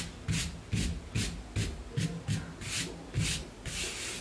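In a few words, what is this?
eraser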